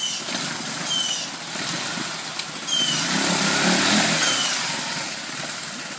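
Three-wheeled ATC's single-cylinder engine running and being revved as it churns through deep mud and creek water, louder and revving harder from about two and a half seconds in. A bird gives four short descending whistled calls.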